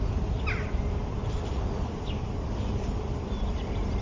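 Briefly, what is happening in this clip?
Insects buzzing over a steady low hum, with scattered short, high chirps throughout.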